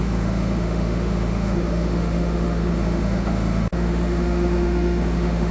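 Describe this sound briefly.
Heavy diesel engine of farm and construction machinery running steadily at a low, even speed. Its tone shifts abruptly a few times.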